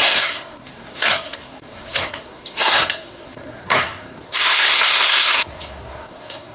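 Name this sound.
food preparation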